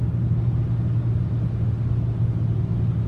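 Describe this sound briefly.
Steady drone of a Cessna T210's turbocharged six-cylinder engine and propeller, heard inside the cabin during the descent.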